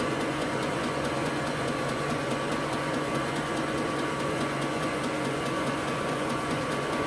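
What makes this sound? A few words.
milling machine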